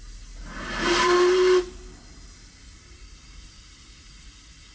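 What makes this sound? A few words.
steam locomotive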